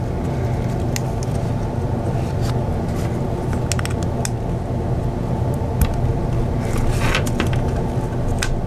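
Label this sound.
scissors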